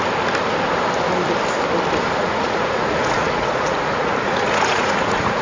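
Swollen river rapids rushing steadily, whitewater churning over submerged rocks. The river is in spate, running high and fast after heavy rain.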